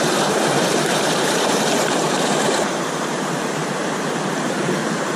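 River water rushing over rocks in a shallow riffle, a steady rush that drops to a quieter level about three seconds in.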